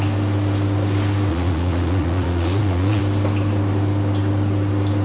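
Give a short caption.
Marine reef aquarium: a steady low hum with faint, irregular drips and trickles of water.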